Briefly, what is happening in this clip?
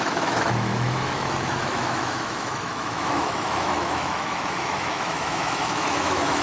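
Classic double-decker bus engines running as the buses drive past.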